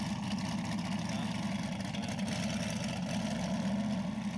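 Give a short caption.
A vehicle engine running steadily under broad road noise.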